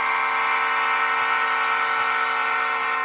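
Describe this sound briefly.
Model train locomotive's sound system blowing a chorded train horn in three blasts: a long one, a short one.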